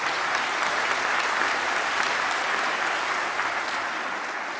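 Audience applauding, with many hands clapping steadily before the applause slowly dies down toward the end.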